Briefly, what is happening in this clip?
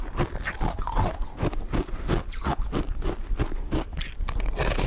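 Teeth biting into and chewing a block of frozen ice coated in passion fruit pulp, close to the microphone. Dense, crackling crunches come thick and fast throughout.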